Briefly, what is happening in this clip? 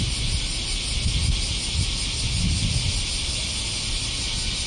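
Dense chorus of cicadas in the trees, a steady, loud, high-pitched buzzing hiss with fine pulsing.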